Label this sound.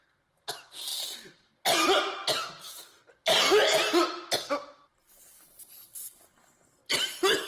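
cough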